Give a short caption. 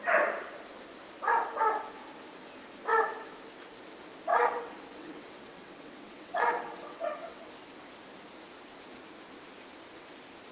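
A dog barking repeatedly in quick runs of short barks.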